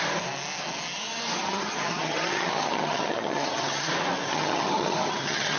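Several large-scale RC cars' small two-stroke petrol engines buzzing together around a dirt track, their pitches rising and falling as they accelerate and brake.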